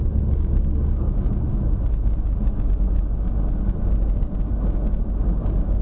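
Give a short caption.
Car driving slowly, its engine and road noise a steady low rumble heard from the dashboard inside the cabin.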